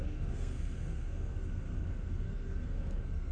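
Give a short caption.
Steady low rumble of a double-decker bus heard from inside on the upper deck as it moves slowly in traffic.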